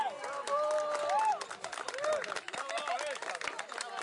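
A group of men whooping and shouting in celebration, with long drawn-out calls, then a quick run of claps in the second half.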